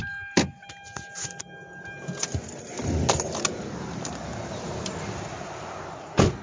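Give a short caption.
Keys jangling and a car's warning chime as someone climbs out of a car, with handling and rustling noise.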